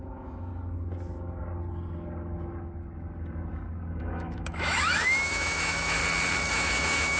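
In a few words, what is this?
circular saw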